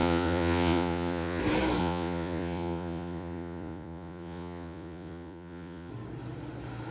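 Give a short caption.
Dirt Super Late Model race cars running laps on a dirt oval.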